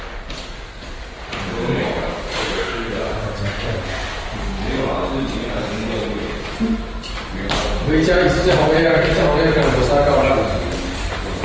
Fongshan, Kaohsiung - Artists and workers
鳳山區 (Fongshan), 高雄市 (Kaohsiung City), 中華民國, 18 May, 15:26